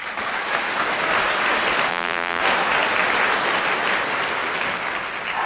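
Applause: a crowd clapping steadily, a dense crackle of many hands. Just before the end it cuts over to a different steady hiss.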